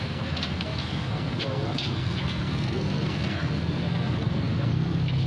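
Nasi goreng being stir-fried in a wok over a gas burner: a steady burner and frying noise, with the metal spatula clinking and scraping against the wok in short strokes. Faint voices underneath.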